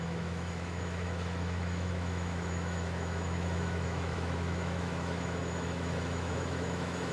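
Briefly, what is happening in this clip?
Heavy diesel earthmoving machinery running.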